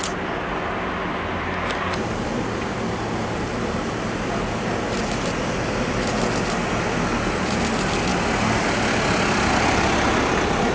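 A car driving slowly toward the microphone on a street, its engine and tyres growing steadily louder until it passes close by near the end. Several short runs of quick, sharp clicks sound over it.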